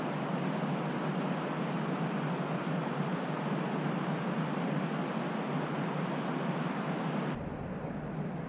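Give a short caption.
Creek water rushing steadily at a waterfall.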